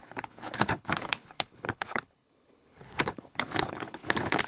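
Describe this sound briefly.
Large 10 kg sacks of dry cat food being handled open: the crinkling bag walls and the dry kibble rattling inside make dense crackling with sharp clicks.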